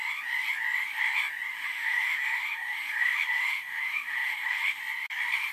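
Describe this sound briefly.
A dense chorus of many frogs croaking at once, their rapid calls overlapping into a continuous din with no pauses.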